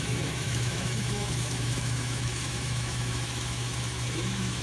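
N scale model passenger train, pulled by three E8A diesel units, running along the track: a steady low hum with an even light hiss.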